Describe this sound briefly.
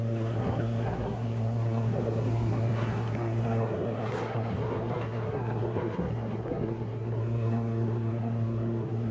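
Small motorboat's engine running steadily at speed, a constant low hum.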